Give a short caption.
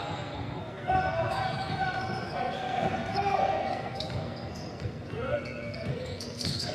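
A basketball bouncing on a hardwood gym floor in play, with players' voices calling out, echoing in a large hall.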